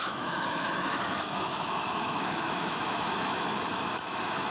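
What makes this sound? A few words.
cutting torch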